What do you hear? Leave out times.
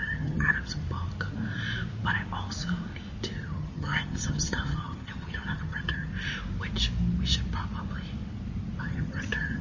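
A woman whispering, with scattered sharp clicks.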